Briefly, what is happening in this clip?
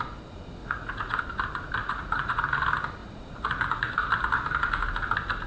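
Typing on a computer keyboard.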